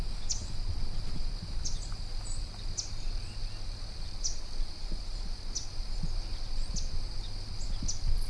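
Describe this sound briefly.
Outdoor ambience of insects.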